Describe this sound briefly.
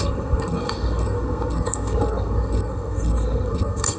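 Sharp clicks and snaps of a plastic microphone clip being handled while it is unboxed.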